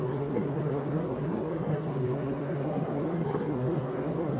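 Steady cabin noise inside a Boeing 757-200 airliner: an even rumble of the engines and airflow, with no change in level.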